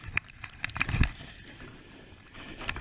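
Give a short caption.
Snowboard sliding and turning through snow: a steady scraping hiss broken by irregular knocks and thumps.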